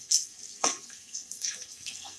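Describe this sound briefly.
Small pieces of edible gum (gond) frying in hot refined oil in a steel kadai on low heat: a light sizzle with scattered crackles as the gum puffs up, and a couple of louder pops.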